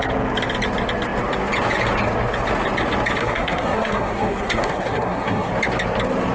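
Old Manitou telehandler's diesel engine running steadily, with irregular clicking and rattling from the machine over the hum.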